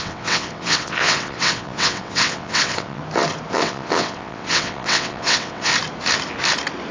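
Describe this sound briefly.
The starter of a nitro RC engine being worked over and over with the exhaust blocked, to prime fuel into the new engine.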